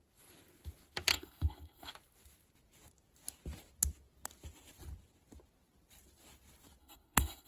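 Hands handling a small wheel weight made of brass rings soldered together with tin, fitting it to a micro crawler's rubber tyre: light scattered clicks and rubbing of metal on rubber. A sharper click comes near the end.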